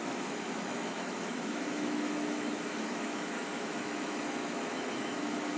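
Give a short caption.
Dechangyu FC IV 3600 high-speed tissue slitting machine running at about 800 metres a minute: a steady whirring rush of rolls and paper, with a low hum that swells and fades now and then.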